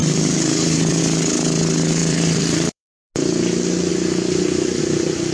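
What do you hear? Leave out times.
A motor engine running steadily, its pitch shifting a few times.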